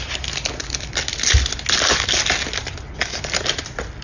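A foil trading-card pack (Donruss Optic) being torn open, its wrapper crinkling and rustling in quick irregular crackles, busiest around the middle.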